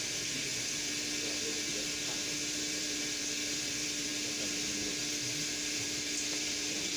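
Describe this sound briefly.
CNC milling machine cutting a block with an end mill under a coolant spray: a steady hiss of coolant and cutting over a steady hum.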